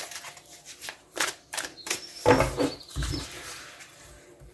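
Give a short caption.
Oracle cards handled on a wooden tabletop: gathered up, shuffled and laid down in turn, a string of irregular soft clicks, slaps and sliding rustles.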